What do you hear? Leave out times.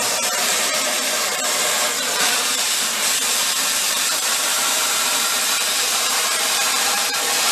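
CNC plasma torch cutting steel plate: a loud, steady hiss of the plasma arc and its air stream.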